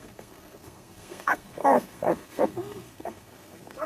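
Twelve-day-old Samoyed puppy whimpering and squeaking: about seven short cries, some sliding in pitch, starting about one and a half seconds in.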